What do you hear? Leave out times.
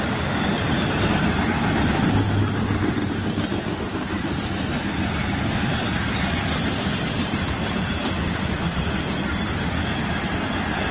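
Double-stack intermodal container cars of a freight train rolling past: steel wheels on the rails give a steady, loud rolling noise that holds even throughout.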